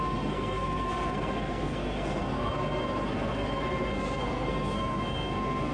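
Steady industrial plant machinery noise: a constant low rumble with a steady high tone riding on it. It cuts off abruptly about five and a half seconds in, leaving a much quieter background.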